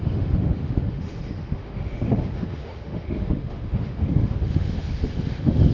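KiwiRail train rolling past: an uneven rumble of wheels on the rails, rising and falling in short surges.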